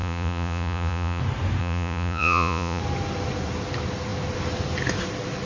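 A cat meows once about halfway through, one falling call lasting about a second, followed by a few faint light clicks near the end.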